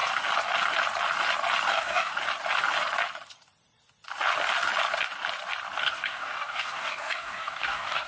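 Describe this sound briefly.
Hand-turned bamboo rice husking mill grinding rice grain as its upper drum is swung back and forth by a wooden pole.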